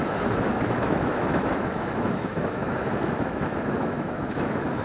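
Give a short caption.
Motorcycle riding along a road: the engine running under steady wind and road noise on the bike-mounted camera's microphone.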